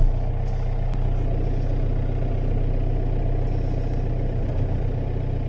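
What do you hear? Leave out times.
Tractor engine running steadily, heard from inside the cab.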